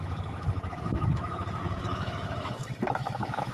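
A fine-mesh fish net being hauled by hand over the side of a small wooden boat, with water splashing and dripping off it, and two sharper splashes near the end. A low steady hum runs underneath.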